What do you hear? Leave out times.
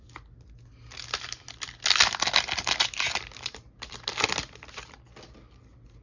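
Foil booster pack of Pokémon cards being torn open, with crinkling.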